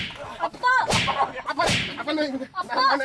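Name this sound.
slap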